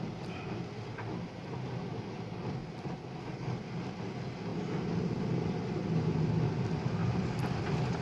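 Automatic car wash heard from inside the car's cabin: a steady muffled rumble of water spray and the wash brushes working over the car, growing louder about five seconds in.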